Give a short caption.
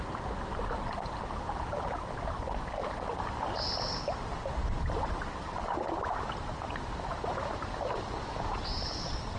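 Water lapping and light splashes around a small fishing boat drifting on a creek, with small knocks from the hull and gear.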